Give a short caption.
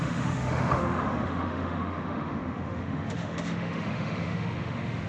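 Car on the move.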